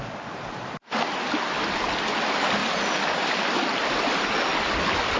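A shallow stream rushing steadily over rocks, louder after a sudden brief break in the sound about a second in.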